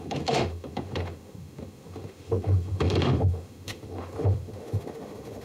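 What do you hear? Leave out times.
Felt-tip marker strokes scratching on paper as letters are drawn, in short quick runs.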